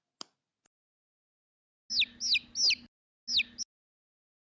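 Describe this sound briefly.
Baby chick peeping: bursts of short, high peeps, each falling in pitch, several to a burst, with silent gaps between bursts. Sharp clicks are scattered among them.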